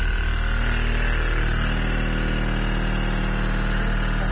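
A car-audio system of twelve Resilient Sounds 15-inch subwoofers playing a steady 39 Hz bass tone flat out for an SPL meter, which reads about 160.8 dB. The very loud low drone is distorted, with a buzz above it, and swells about one and a half seconds in.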